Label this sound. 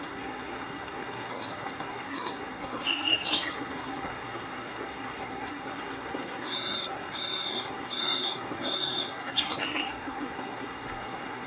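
bird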